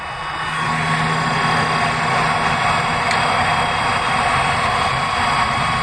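Click of the flap switch, then the Cessna 150K's electric wing-flap motor running steadily as the flaps extend.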